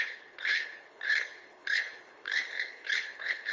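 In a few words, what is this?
animal calls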